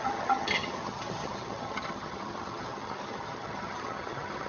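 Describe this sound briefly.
Scattered clinks and clatters of cooking utensils and dishes.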